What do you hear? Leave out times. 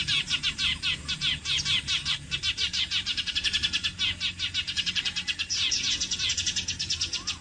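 A flock of sparrows chirping and chattering continuously, many rapid overlapping high chirps.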